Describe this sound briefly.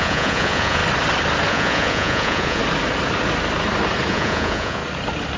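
Land Rover 4x4 engines running at low speed and idling as the vehicles crawl over a rough track.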